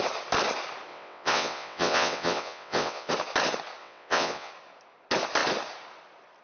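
Handgun shots fired in quick pairs and triplets, a dozen or more in all with short pauses between groups, each sharp crack ringing out and dying away; the firing stops about five and a half seconds in.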